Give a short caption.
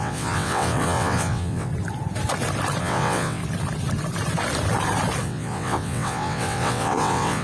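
Hands squeezing, sloshing and crumbling clumps of wet, grainy red dirt in a tub of muddy water: watery swishing and splashing with gritty crunching, and crumbled grains falling back into the water.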